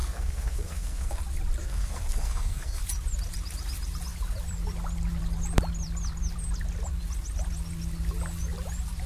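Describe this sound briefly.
Small river flowing past a reed bank, its water trickling and gurgling steadily, with small birds chirping high in the background.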